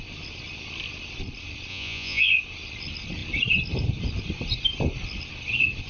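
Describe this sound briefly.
Steady chorus of insects chirring.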